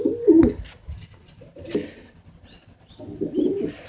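Domestic pigeons cooing: low, throaty coos in several bouts, at the start, around two seconds in and again near the end.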